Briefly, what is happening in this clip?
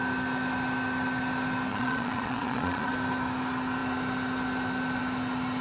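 Bee vacuum motor running steadily with a constant hum.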